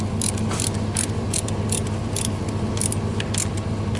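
Ratcheting nut driver clicking steadily, about two to three clicks a second, as a clamp screw on a well pump's PVC drop pipe is tightened. A steady low engine hum runs underneath.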